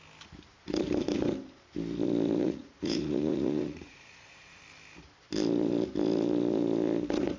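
12-volt windshield wiper motor, driven through an H-bridge as a high-torque steering servo, humming in five short bursts as it starts and stops under remote control.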